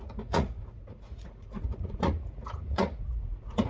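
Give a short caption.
Sharp plastic snaps as the tailgate's interior trim panel is pried and tugged off.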